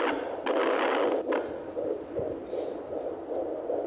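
Handheld fetal Doppler (Sonoline B) picking up an unborn baby's heartbeat through its speaker: a fast, regular pulsing within a steady hiss. A louder burst of noise with a few clicks fills the first second and a half.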